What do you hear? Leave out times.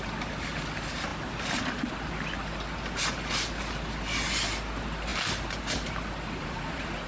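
Split bamboo strips clicking and knocking against each other as they are woven into a bamboo wall.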